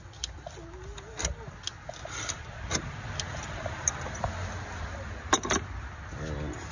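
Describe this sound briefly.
Scattered metallic clicks, clinks and knocks of engine-bay parts being handled and twisted by hand, at an uneven pace.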